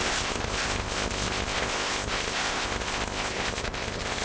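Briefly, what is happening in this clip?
Loud, steady wind buffeting on a Garmin VIRB action camera's microphone as a bicycle descends a steep road at about 40 to 50 mph.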